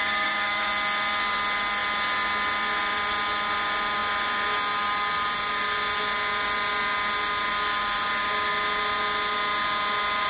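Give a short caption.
Small CNC router carving: its spindle motor runs with a steady high-pitched whine of several tones as the cutter works across the block.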